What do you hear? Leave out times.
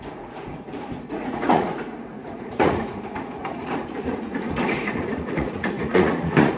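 Hard plastic wheels of a Little Tikes Cozy Coupe ride-on toy car rolling and rumbling across a hard floor, with a few sharp knocks as it bumps along.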